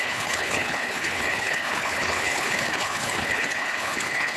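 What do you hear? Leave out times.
Moulinex electric hand mixer running steadily with a high whine, its beaters churning chocolate cake batter in a bowl.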